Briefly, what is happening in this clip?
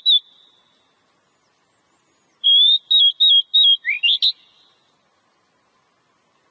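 Oriental magpie-robin singing.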